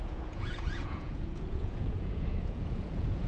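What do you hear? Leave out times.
Wind buffeting the microphone over lapping water.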